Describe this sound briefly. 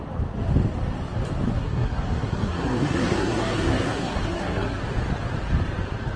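Street traffic with a single-deck bus passing close by.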